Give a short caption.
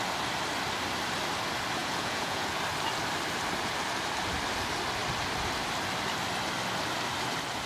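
Steady rushing of running water, an even hiss with no rhythm.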